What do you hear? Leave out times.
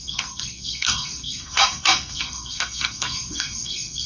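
Plastic toy shotgun being handled and worked.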